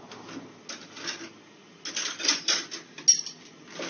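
Cutlery clinking and scraping on crockery as food is served onto a plate: scattered light clicks and scrapes, busier in the second half, with one sharp click near the end.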